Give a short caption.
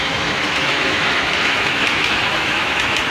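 Steady steam railway sound of a locomotive standing, a continuous hissing and mechanical noise with no clear beat.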